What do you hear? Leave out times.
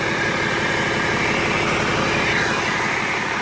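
Cummins ISM 330, a 10.8-litre inline-six diesel, running steadily with an even, rapid pulse from its firing.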